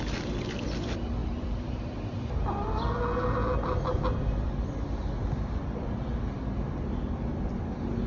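Epsom salt poured from its bag into a plastic tub of water, a grainy hiss for nearly two seconds. About two seconds in, a hen gives one drawn-out call of about two seconds, with a few light clicks near its end.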